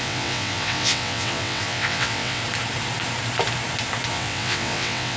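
Sliced red onions sizzling in hot oil in a frying pan: a steady hiss with scattered small crackles and pops as the onions fry toward golden brown for a fried-onion garnish.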